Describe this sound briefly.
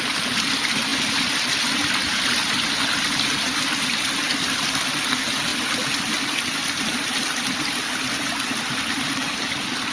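Steady rushing water.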